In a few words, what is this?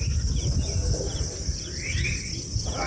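birds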